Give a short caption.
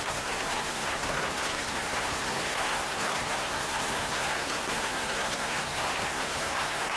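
Heavy rain falling steadily, with many sharp individual drop impacts scattered through the hiss.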